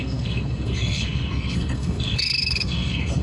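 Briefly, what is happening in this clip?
Canary chirping and twittering.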